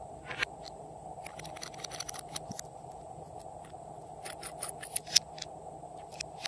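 Small, sharp clicks and taps of fingers and nails handling two ornate gold-coloured bottles and their caps, scattered irregularly and loudest a little after four and a half seconds in, over a steady faint background hum.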